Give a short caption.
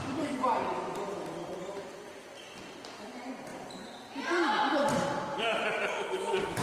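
Volleyball play in a reverberant sports hall: players' voices shouting and calling, with sharp ball hits.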